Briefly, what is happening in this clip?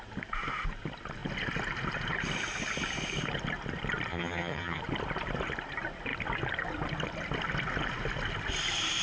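A scuba diver's regulator breathing underwater.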